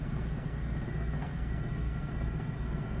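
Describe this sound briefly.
Steady low drone, fairly loud, with a faint steady high whine over it.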